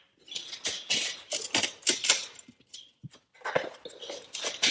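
Irregular rustles, scrapes and clicks of handling: gloved hands and a full face shield moving close to the microphone.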